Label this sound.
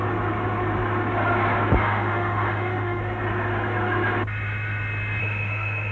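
mains hum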